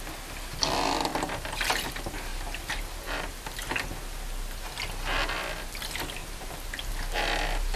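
Lith developer sloshing in a darkroom print tray: soft swishes of liquid now and then as the print is agitated during development.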